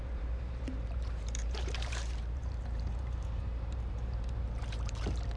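Water splashing as a hooked jack thrashes at the surface beside a kayak, in two bouts, about two seconds in and again near the end, over a steady low rumble.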